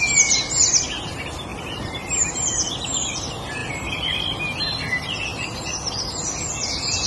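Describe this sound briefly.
Songbirds chirping and singing: a busy, continuous mix of varied whistles, trills and short calls from several birds at once.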